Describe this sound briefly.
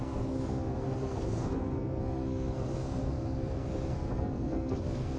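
Center-console motorboat under way at cruising speed: its engine runs at a steady pitch over water rushing along the hull, with wind buffeting the microphone.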